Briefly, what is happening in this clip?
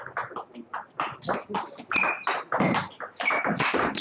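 Table tennis rally.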